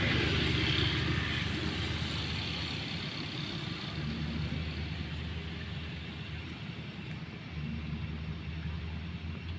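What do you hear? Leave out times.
Motor traffic passing on a road.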